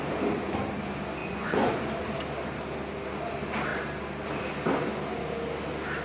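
Aquarium bubbles: a steady rushing hiss of water, with a louder gurgle or pop about once a second at uneven intervals, the strongest about two seconds and five seconds in.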